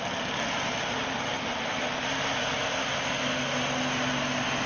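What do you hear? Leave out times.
Loaded cargo trucks' diesel engines labouring up a hill bend.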